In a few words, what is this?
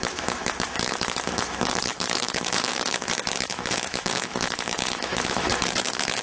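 firework fountain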